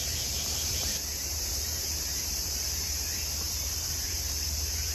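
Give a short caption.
Steady high-pitched insect chorus in a forest, with scattered soft clicks and a low rumble underneath.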